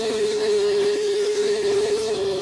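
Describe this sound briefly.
A power tool motor running steadily: a constant whine over an even rushing hiss, with no change in pitch or level.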